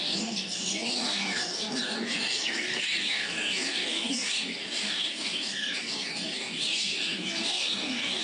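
Many caged songbirds singing at once in a competition chorus: a dense, steady mass of overlapping chirps, whistles and trills, with people's voices faintly underneath.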